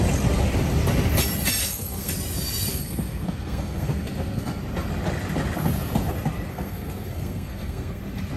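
Freight train's steel coil cars and boxcars rolling past close by: a steady rumble and clatter of steel wheels on rail. A high squeal rises over it about one and a half seconds in and again near the end.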